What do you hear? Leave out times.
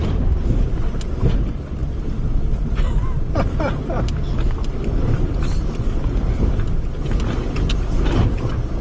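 An off-road vehicle's engine running steadily at low speed while it wades through a deep water crossing, with water sloshing and splashing and scattered knocks.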